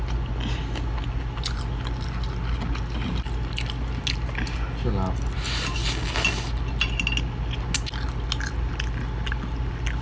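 Close-up eating sounds: chewing and lip-smacking of fried chicken as a run of small wet clicks, then a loud slurp of ramen noodles about five and a half seconds in.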